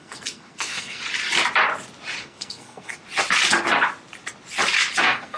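Several short rustling and knocking handling noises, a few bursts a second or two apart, as objects are moved about on a desk.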